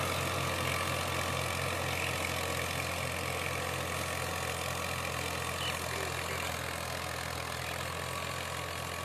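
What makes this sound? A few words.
tractor engine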